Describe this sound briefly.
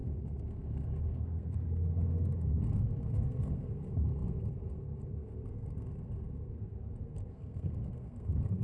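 Car engine and tyre road noise heard from inside the cabin as the car drives along a street.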